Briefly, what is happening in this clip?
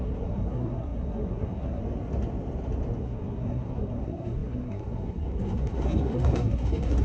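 Scania Omnilink city bus driving, heard from the driver's cab: a steady engine and tyre rumble.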